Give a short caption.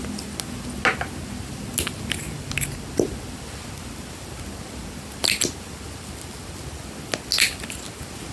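A few scattered sharp clicks and taps from small plastic cosmetic bottles and caps being handled.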